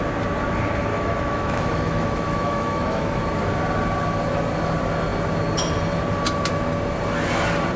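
Steady mechanical hum and noise of production-line machinery on an electric-motor assembly floor, with a few constant tones in it and a couple of brief high clicks about two-thirds of the way through.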